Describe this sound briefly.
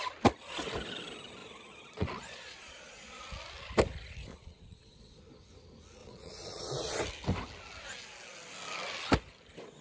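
Brushless motor of an Arrma Granite 3S BLX RC monster truck whining, rising and falling in pitch as the truck speeds up and slows, over and over. Many sharp thumps and knocks are scattered throughout.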